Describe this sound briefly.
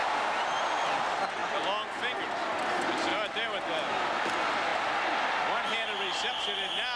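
Large stadium crowd noise: many voices cheering and shouting at once, steady and continuous.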